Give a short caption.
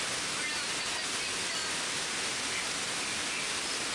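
Steady rushing of a stream, with a few faint bird calls over it.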